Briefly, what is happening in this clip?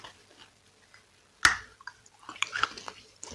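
Close-up biting and chewing of crunchy, brittle food: irregular sharp crunches and cracks in quick succession.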